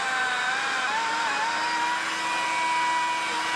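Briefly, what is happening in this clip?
Battery-powered electric chainsaw running as it cuts wood.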